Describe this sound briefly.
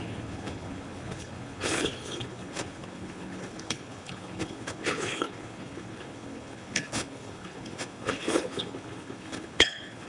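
A person eating soft pea-starch jelly noodles from a bowl with a spoon.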